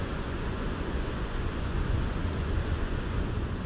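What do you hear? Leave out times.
Steady rumbling wind noise on the microphone, a low, gusting roar with no pitched engine note.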